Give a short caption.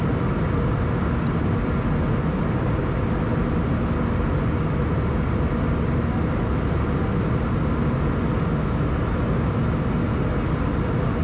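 Airbus A320 cabin noise in flight, heard at a window seat: a steady, even roar of the jet engines and rushing air, with a faint low hum running through it.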